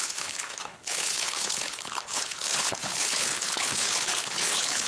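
Crumpled paper wrapping crinkling and rustling as it is pulled open by hand, with a brief lull about a second in.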